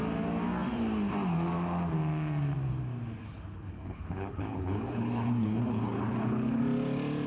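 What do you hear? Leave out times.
Competition car's engine at hard throttle on a slalom course, its pitch climbing and dropping back several times as the car accelerates and slows between the cones.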